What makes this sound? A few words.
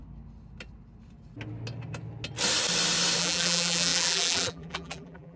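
motor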